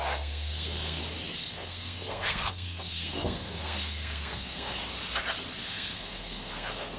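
Compressed-air blow gun hissing steadily as it blows loose sand out of the sprue and feeder of a greensand mould, with a low hum under the hiss for the first four seconds or so.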